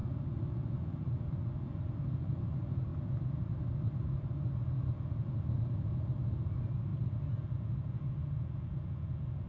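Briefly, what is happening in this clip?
Steady low rumble of background noise, even and unbroken, with no distinct calls or knocks standing out.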